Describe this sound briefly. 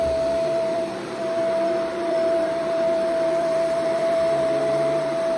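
Shark Vertex AZ2002 upright vacuum running on carpet: a steady motor whine over the rush of suction and brushroll, with small dips in level as the head is worked back and forth.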